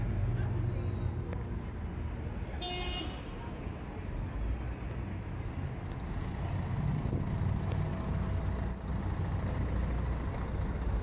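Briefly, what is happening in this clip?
Street traffic and the rumble of a moving tour bus heard from its upper deck, a steady low noise throughout.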